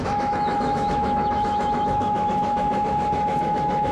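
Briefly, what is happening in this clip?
Whistle of a full-size locomotive made up as Thomas the Tank Engine, blown in long, steady blasts with short breaks.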